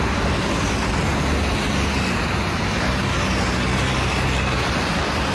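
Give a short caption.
Steady city road traffic, with motor vehicles running past.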